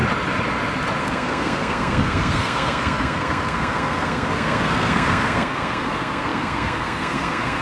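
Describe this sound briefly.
Steady outdoor street ambience with a constant traffic hum.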